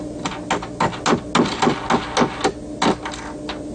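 Irregular small plastic clicks and taps, about a dozen in three seconds, from turning a fence energizer's plastic terminal knobs and pulling the lead-out and ground wires off the terminals.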